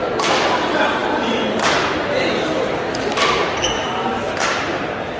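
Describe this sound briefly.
Badminton rackets striking shuttlecocks, irregular sharp hits echoing around a large sports hall, with a few heavier thuds among them and indistinct voices underneath.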